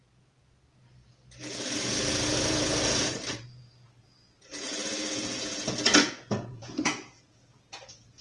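Sun Special industrial straight-stitch sewing machine stitching fabric in two runs of about two seconds each, a low steady hum underneath. A few sharp clicks follow the second run.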